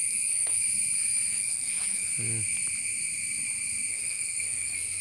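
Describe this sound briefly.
Steady, high-pitched insect chorus chirring without a break, several pitches held at once.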